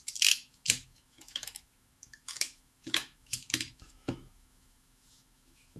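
Craft tools handled on a paper-covered tabletop: about ten irregular sharp clicks and light knocks over a few seconds, then a single soft knock near the end.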